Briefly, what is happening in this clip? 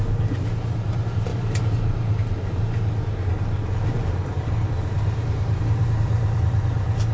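Engine and road noise of a moving vehicle heard from inside its cabin, a steady low drone.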